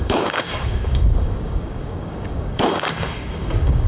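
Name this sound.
pistol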